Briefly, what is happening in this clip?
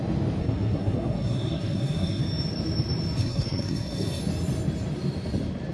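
CSX freight train's tank cars rolling over a steel girder rail bridge: a steady rumble and clatter of wheels.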